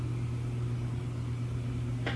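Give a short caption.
Steady low electrical hum.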